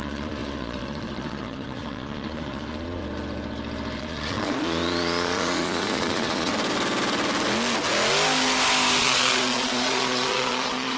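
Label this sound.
car engine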